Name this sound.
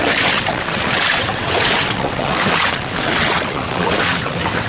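footsteps in water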